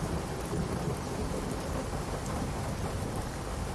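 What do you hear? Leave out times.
Steady heavy rain.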